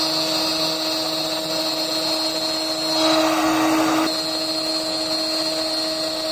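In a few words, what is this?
CNC router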